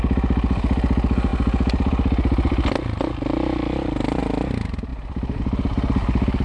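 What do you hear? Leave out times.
KTM 525 SX four-stroke single-cylinder dirt bike engine under way on a trail, heard close up from the rider's helmet.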